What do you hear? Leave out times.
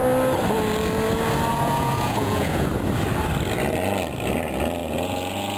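Rally car engines under hard acceleration: the engine note rises in pitch through the gears and drops back at each gear change, over several pulls.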